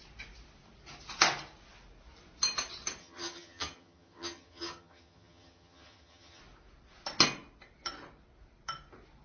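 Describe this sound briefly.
Metal spoon and chopsticks clinking and tapping against ceramic bowls as they are set in place: a string of separate, irregular clinks, some briefly ringing.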